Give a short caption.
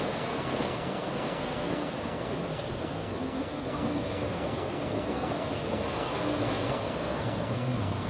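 A boat's outboard engine running, its pitch wavering up and down, under a steady wash of breaking waves and wind buffeting the microphone.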